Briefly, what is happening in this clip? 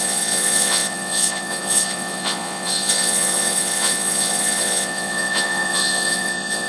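Telephone ringing.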